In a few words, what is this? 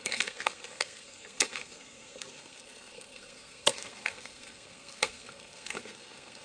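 knocking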